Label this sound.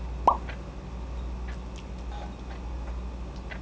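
spoon and dishes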